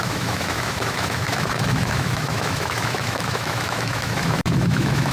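Heavy rain falling on banana leaves, a steady hiss with many separate drops striking close by. The sound cuts out for an instant about four and a half seconds in.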